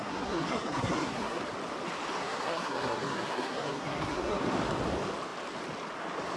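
Sea waves washing on the shore in a steady rush of surf, with wind buffeting the microphone.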